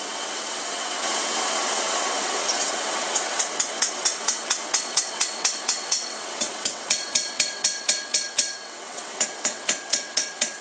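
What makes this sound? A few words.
hammer on anvil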